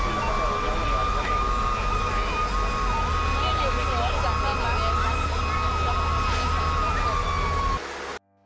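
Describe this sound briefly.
Emergency-vehicle siren sounding continuously.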